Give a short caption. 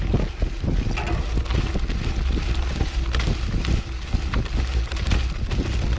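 Wind buffeting a GoPro action camera's microphone while a cross-country mountain bike is ridden at race pace on a gravel fire road, with a continual irregular rattle and clatter from the bike and tyres over the rough surface.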